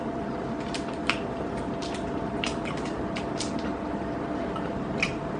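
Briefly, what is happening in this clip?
Crinkling of a plastic snack wrapper and chewing on a pork jerky stick: scattered short crackles, a few at a time, over a steady low hum.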